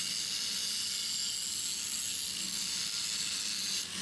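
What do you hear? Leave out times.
A steady low hum.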